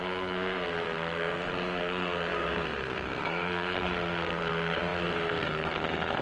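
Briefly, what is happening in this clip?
Small chainsaw (power saw) engine running and cutting through a fallen log, its pitch wavering up and down as it works.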